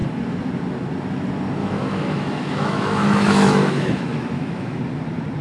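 Steady engine and road noise heard from inside a moving car's cabin. About three seconds in, a motor scooter overtakes close alongside: its sound rises to a loud peak and then fades as it pulls ahead.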